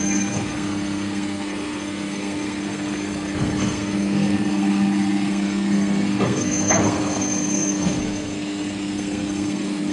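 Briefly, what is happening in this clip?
Mitsubishi 1050-ton plastic injection molding machine running.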